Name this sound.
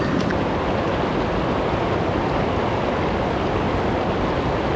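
river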